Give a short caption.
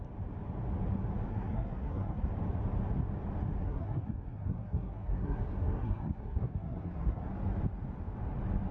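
Steady road noise of a car driving along, heard from inside the cabin: engine and tyre hum with wind.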